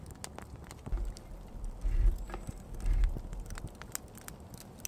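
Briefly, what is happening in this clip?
Campfire crackling, with irregular sharp pops and snaps.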